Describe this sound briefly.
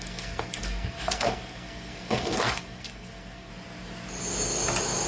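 Aluminium chassis of a homebuilt regenerative radio being handled and turned over on a workbench: a string of sharp metallic knocks and clicks, with stretches of rubbing and scraping, over a faint steady low hum.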